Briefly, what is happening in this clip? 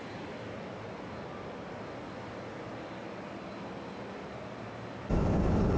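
Loud, steady machinery noise of a ship's engine room.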